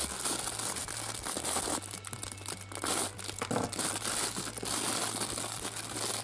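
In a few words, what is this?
plastic bag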